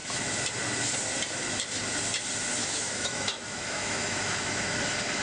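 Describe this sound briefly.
A metal ladle clanking and scraping irregularly against a wok during fast stir-frying, over a steady hiss of high-heat frying.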